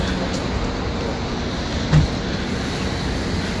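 Steady low vehicle rumble with a faint hum, and one short low thump about two seconds in.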